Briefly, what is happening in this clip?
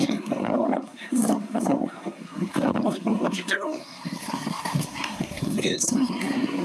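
Indistinct, muffled speech over a constant low rumble of noise, with scattered short knocks.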